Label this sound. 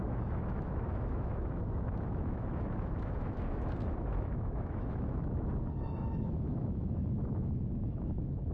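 wind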